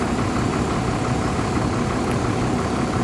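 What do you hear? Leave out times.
Motor vehicle engines idling with a steady hum.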